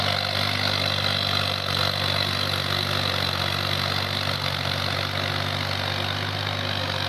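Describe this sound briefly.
Farm tractor engine running steadily under load as it pulls a rotary tiller through a flooded, muddy paddy field.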